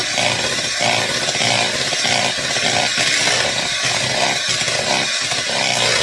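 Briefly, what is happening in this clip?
Electric hand mixer switching on and running steadily, its twin beaters churning thick spice-cake-and-pumpkin batter in a plastic bowl: a constant motor hum with irregular knocks and scrapes of the beaters against the bowl.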